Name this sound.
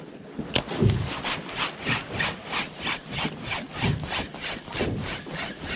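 fishing reel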